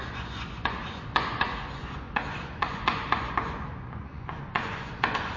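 Chalk writing on a chalkboard: a string of short, irregular scratching strokes as words are written out by hand.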